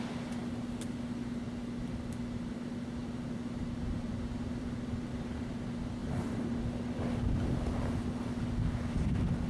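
A steady low mechanical hum with wind rumbling on the microphone; the rumble grows gustier in the second half.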